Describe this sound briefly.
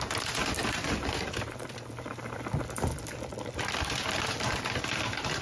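Dried rice vermicelli (bihon) blocks going into simmering broth, crackling and bubbling with dense rapid clicks in two spells, one for each block.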